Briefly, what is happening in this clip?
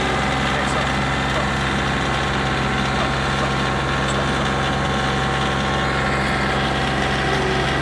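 Kioti CK2510 compact tractor's three-cylinder diesel engine running steadily at a constant speed.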